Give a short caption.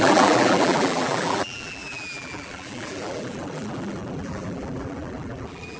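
Carrier jet fighters' engines running.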